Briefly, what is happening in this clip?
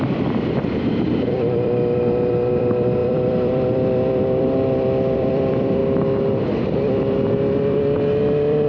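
Motorcycle engine running on the move over a steady rushing noise.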